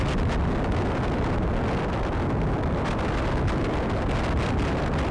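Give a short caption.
Loud, steady rush of wind over the microphone of a camera carried on a mountain bike speeding downhill over snow, with no breaks.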